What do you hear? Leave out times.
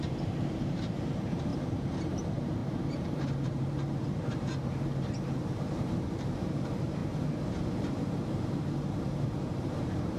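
Steady engine and airflow noise inside the cabin of a Boeing 767-300 on final approach, heard from a window seat over the wing. A low hum in it swells and fades several times.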